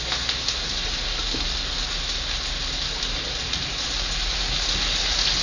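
Steak and shrimp sizzling on a hot hibachi cooking stone: a steady crackling hiss that grows a little louder toward the end.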